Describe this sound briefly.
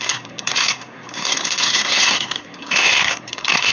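Metal tools and car hardware clinking and clanking as they are handled.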